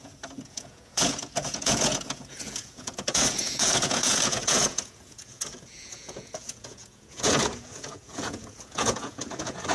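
An old TV's plastic cabinet bumping and scraping against a rotten wooden tree stump as it is set on it, shifted and lifted off, with rustling of dry brush and leaves underfoot. The sounds come as irregular knocks and scuffles, loudest in clusters early on and in the middle.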